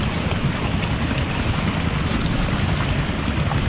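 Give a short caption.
Floodwater rushing and churning close to the microphone, heard with the camera partly underwater.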